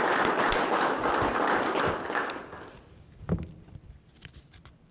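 People applauding, with the clapping dying away about two and a half seconds in, followed by a single soft thump.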